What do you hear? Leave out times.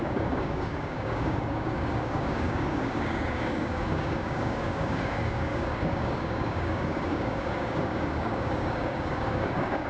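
Osaka Metro 25 series subway train running between stations, heard from inside the car.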